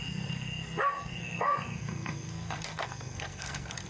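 A dog barks twice, short and loud, about a second in and again just over half a second later, followed by a few light clicks.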